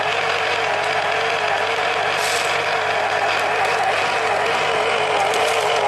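Small electric motor and gear drive of an H0 model railway running steadily with a wavering whine, with a short hiss about two and a half seconds in.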